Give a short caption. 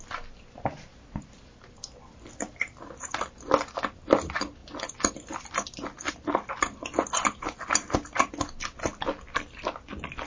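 Close-miked eating sounds of croaker dishes.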